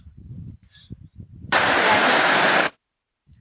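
Low, uneven rumbling noise on a voice-call microphone, then a loud burst of hiss lasting about a second that starts and cuts off sharply.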